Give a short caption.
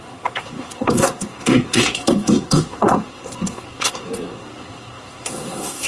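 Conch shells being cracked and broken apart on a plastic cutting board.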